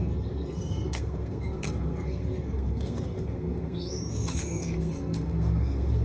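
Plastic wire strands rustling and clicking against each other as they are threaded and knotted into a woven plastic wire bag, with a few separate ticks. About four seconds in a bird chirps faintly over a low steady hum.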